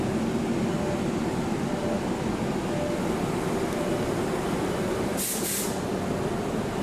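MBTA Orange Line subway train of 01200-series cars pulling out of the station past the platform, with steady motor and wheel-on-rail noise. A short burst of hiss comes about five seconds in.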